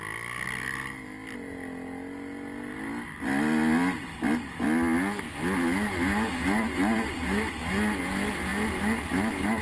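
Dirt bike engine heard from the rider's own bike. It runs at low, steady revs for about four seconds, then opens up and revs up and down over and over as the bike pulls away along the track.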